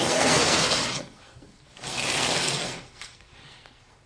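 Chalkboard eraser wiped across a blackboard in two strokes of about a second each, the second starting about two seconds in.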